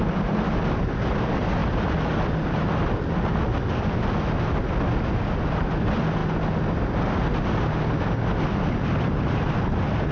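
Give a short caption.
Motorcycle engine running steadily while riding, its note shifting a little up and down, under a constant rushing noise.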